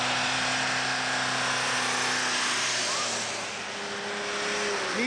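Cars and vans driving past on a road: a steady engine hum under a broad rush of tyre and road noise, with a brief rising pitched sound just before the end.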